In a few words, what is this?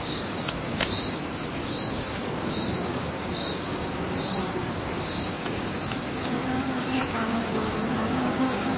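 insects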